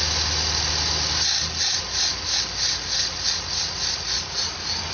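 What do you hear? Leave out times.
1966 Cadillac 429 V8 with Holley Sniper throttle-body fuel injection idling steadily, its idle speed rising and falling slightly: the hunting idle that the owner puts down to the Sniper's idle air control valve opening and closing.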